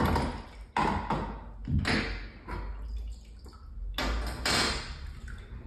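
Limescale-remover liquid sloshing and splashing in a small plastic jug as brass shower-valve parts are swished about in it by hand. There are about five short splashy swishes, the loudest near the end.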